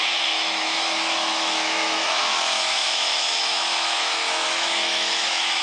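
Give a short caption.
Open-rail mini rod pulling tractor's engine held at full throttle under load as it drags the weight-transfer sled, a loud, steady high-revving note with only small shifts in pitch.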